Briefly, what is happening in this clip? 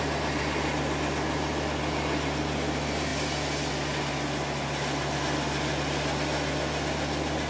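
Sawmill band saw and its drive engine running steadily, a constant low hum under a dense rushing noise.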